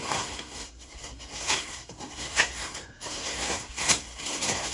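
Rustling, crinkling and light tapping of packaging being handled: a parcel's box, wrapping and packaged treats, in irregular short crackles.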